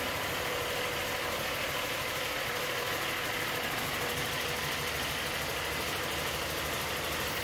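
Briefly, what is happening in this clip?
Cummins ISX inline-six diesel truck engine idling steadily on a test stand, with diesel clatter; this is a test run of a used engine out of the truck.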